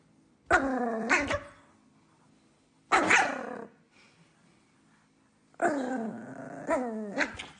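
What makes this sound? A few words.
dog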